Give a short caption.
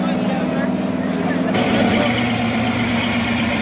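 Engines of classic cars running as they cruise slowly past at low revs, first a 1957-style Chevrolet hardtop.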